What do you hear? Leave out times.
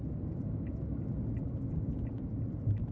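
Steady road and engine rumble heard inside the cabin of a moving car.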